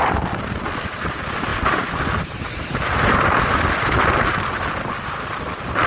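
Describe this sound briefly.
Strong wind buffeting the microphone in a steady rush.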